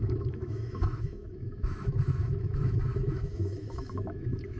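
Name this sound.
underwater water noise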